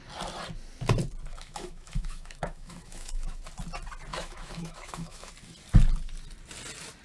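Cardboard trading-card hobby box being torn open at its top flap, with scattered tearing and crinkling. There is a dull thump late on.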